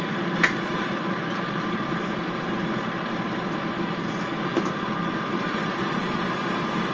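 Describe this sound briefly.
Power XL air fryer running steadily mid-cook, its fan giving a constant mechanical hum.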